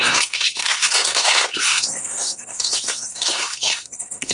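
Plastic food packaging crinkling and tearing: a lid being peeled off a snack tub and a thin plastic wrapper being pulled off a pastry, as a dense run of quick crackles.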